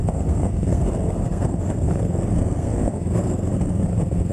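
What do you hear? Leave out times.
Kawasaki ER-5's 500 cc parallel-twin engine running under way through a short Delkevic Mini 8-inch slip-on exhaust, giving a loud, steady exhaust note.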